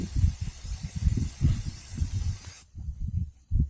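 Air hissing steadily out of a tractor's rear tyre through its valve as the tyre is let down. The hiss cuts off suddenly about three seconds in.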